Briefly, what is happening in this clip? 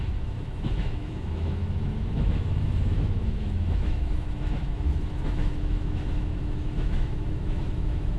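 Cabin running sound of a JR Hokkaido KiHa 150 diesel railcar, powered by a Komatsu 450 PS turbo diesel engine, travelling at around 60 km/h: a continuous low rumble of engine and wheels, with rail-joint clicks at regular intervals.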